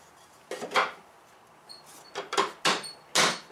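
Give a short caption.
Steel drawer slide and wooden spacer sticks handled against a plywood wall: a string of sharp clicks and knocks.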